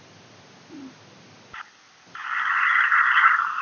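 A faint click, then a steady hiss that starts a little over two seconds in and fades out near the end.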